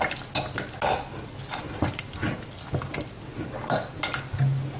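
Metal ladle scraping and knocking against the inside of a metal pressure cooker while mashing soft-cooked horse gram dal. The clinks are faint and irregular, with the sharpest about a second in and near four seconds.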